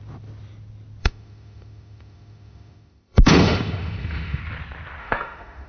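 A single rifle shot from a Barrett REC10 AR-10 precision rifle, fired about three and a half seconds in, with a long echo rolling away after it. A short, sharp click comes about a second before.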